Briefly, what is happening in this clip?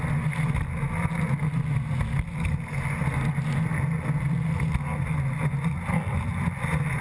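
Rushing water and spray from a barefoot water skier's feet skimming the river at towing speed, heard close up, over a steady motorboat engine drone.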